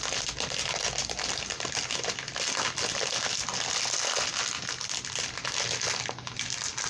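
Clear plastic snack wrapper crinkling and rustling as it is peeled open by hand from a crispy rice bar, in an uneven run of crackles with a few louder bursts, dying away near the end.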